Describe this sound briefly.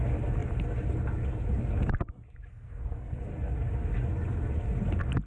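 Kenmore dishwasher in its wash phase, heard from inside the tub: the wash pump runs with a steady low hum while the bottom spray arm sprays water against the dishes and racks, with scattered small ticks of water hitting.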